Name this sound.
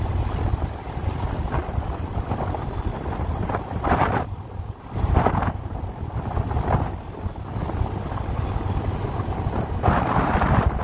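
vehicle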